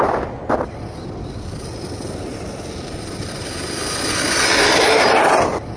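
Brushless electric motor and drivetrain of an Axial Wraith RC buggy running through snow. The sound builds to a loud burst of throttle about four and a half seconds in, then cuts off sharply.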